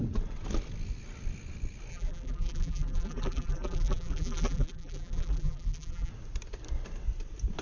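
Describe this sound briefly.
Giant mountain bike ridden along a rooty dirt trail: tyres rolling over a low rumble, and the chain and frame clicking and rattling throughout. The rider finds this clacking excessive for a bike under a year old.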